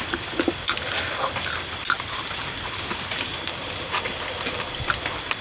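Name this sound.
monkey eating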